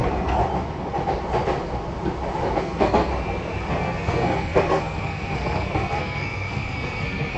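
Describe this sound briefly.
JR East E235-0 series Yamanote Line electric train heard from inside the car, with wheels clacking over rail joints over a steady rumble. The clacks fade and the running noise grows quieter as the train slows for a station.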